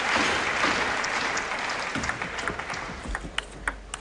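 Arena crowd applauding after a table tennis point, the clapping fading away over about three seconds. Then a few sharp ticks of a celluloid table tennis ball bouncing as play gets ready to resume.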